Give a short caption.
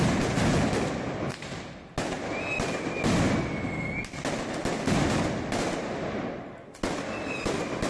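Mascletà: a dense string of ground firecrackers (masclets) going off in rapid succession.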